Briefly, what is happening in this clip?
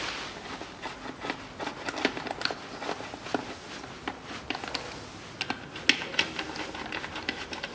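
Ratchet wrench clicking in short, quick runs while casing bolts on a manual gearbox housing are tightened down, with sharp metallic clicks all through.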